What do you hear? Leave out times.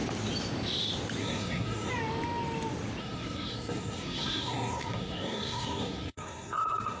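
Birds calling again and again over a steady outdoor hiss.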